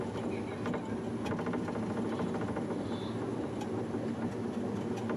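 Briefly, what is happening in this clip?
Small electric monorail ride car running along its elevated rail: a steady rumble with constant fast rattling and clicking.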